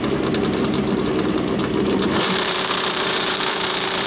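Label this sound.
motorcycle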